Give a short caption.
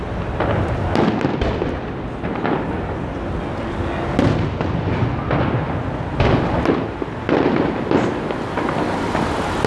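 Aerial firework shells bursting in the sky: an irregular string of about ten sharp bangs, each trailing off with a short echo.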